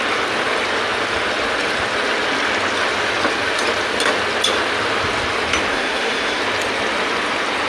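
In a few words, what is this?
simmering curry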